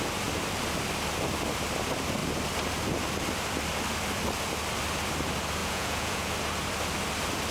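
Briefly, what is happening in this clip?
Steady rush of wind on the microphone and water noise on the open deck of a moving boat, with the low drone of the boat's engine underneath.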